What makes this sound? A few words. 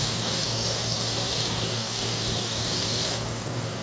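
garden hose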